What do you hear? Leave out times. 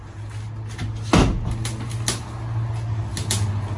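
Claw hammer smashing into drywall.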